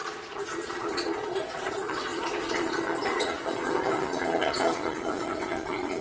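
A man urinating: a steady, continuous stream of liquid.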